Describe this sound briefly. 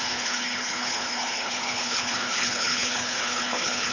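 Hair dryer with a diffuser blowing steadily, a constant rush of air over a low motor hum, drying freshly sprayed paint on a painting.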